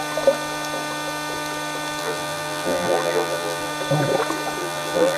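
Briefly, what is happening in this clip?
Steady electrical hum of a camcorder filming inside an underwater housing on a scuba dive, with the diver's regulator breaths hissing through a few times and some faint clicks.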